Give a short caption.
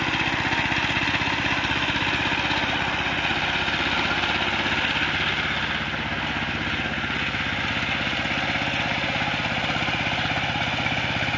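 Two-wheel power tiller's single-cylinder diesel engine running steadily under load as it tills a flooded rice paddy.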